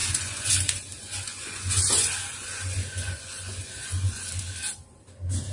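Oil sizzling on a hot iron tawa as it is rubbed over the surface with an oil-dipped piece of eggplant, greasing the griddle for the next pancake. The hiss swells about two seconds in and dips briefly about five seconds in.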